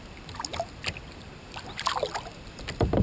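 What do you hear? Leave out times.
Kayak paddle strokes in lake water.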